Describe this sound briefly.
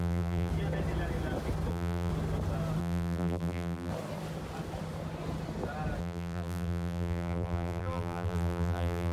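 The engine of a small wooden passenger boat running under way, a steady low drone.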